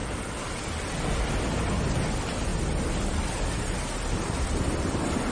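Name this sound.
thunderstorm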